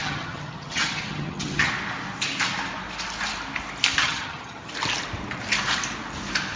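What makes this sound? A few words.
footsteps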